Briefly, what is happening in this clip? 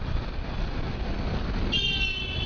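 Motorcycle on the move: steady engine and road rumble with wind buffeting the microphone.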